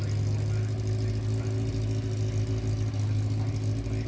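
Engine of a single-seat open-wheel racing car running at a steady idle, a loud, even drone with no revving.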